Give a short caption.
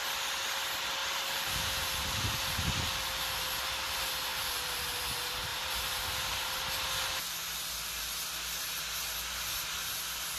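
Angle grinder with an abrasive disc running at a steady whine and hissing as it grinds down the white handle scales of a knife held in a vise.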